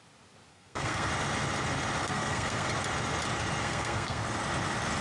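A heavy truck engine starts up loudly and suddenly about half a second in and keeps running steadily, with a few sharp knocks and clanks, as the overturned semi-truck is pulled back upright.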